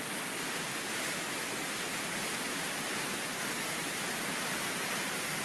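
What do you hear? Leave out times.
Athabasca Falls.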